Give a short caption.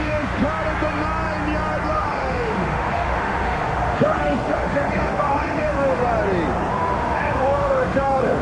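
Stadium crowd noise from a football broadcast: a steady wash of crowd sound.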